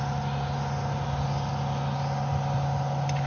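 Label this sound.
engine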